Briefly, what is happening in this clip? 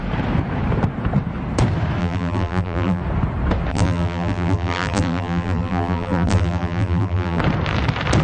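Aerial fireworks display: a dense, continuous barrage of shell bursts booming one after another, with many sharp bangs scattered throughout.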